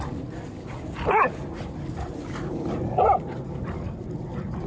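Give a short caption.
Dogs barking during rough play.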